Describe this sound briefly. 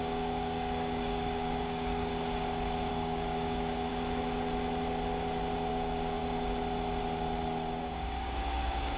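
Ultralight trike's engine and pusher propeller droning steadily in flight.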